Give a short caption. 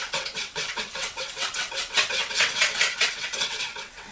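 Hand whisk beating whipping cream and flour stiff and foamy in a plastic bowl.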